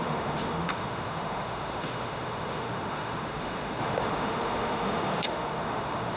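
Steady outdoor ambience, a faint even hiss, with a few short sharp clicks or chirps, the clearest about five and a half seconds in.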